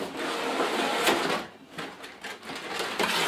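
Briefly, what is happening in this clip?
Clear plastic blister packaging sliding out of a cardboard figure box, crinkling, crackling and scraping, loudest in two spells of handling.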